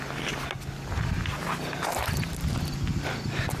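Footsteps on dirt and handling knocks as the camera is carried, with a sharp click just before a second in. A faint, steady lawn mower engine drone sits underneath.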